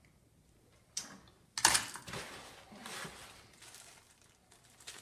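Unpacking handling noise: two sharp clicks a little past half a second in, then crinkling and rattling of a small plastic bag of mounting hardware that fades out.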